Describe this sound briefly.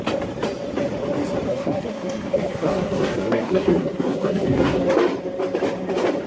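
SuperVia Série 400 suburban electric train running at speed: a steady rumble with a constant whine, and wheels clicking irregularly over the rail joints.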